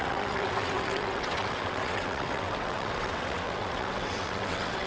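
Steady rush of stream water flowing around rocks, with no change in level.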